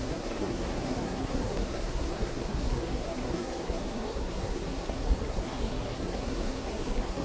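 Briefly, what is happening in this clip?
Ocean surf breaking steadily, with wind on the microphone.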